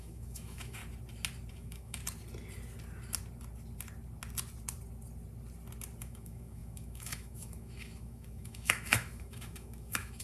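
Scattered small clicks and paper sounds of fingernails picking the paper release backings off foam adhesive dimensionals on a cardstock panel, the two loudest clicks coming close together about nine seconds in.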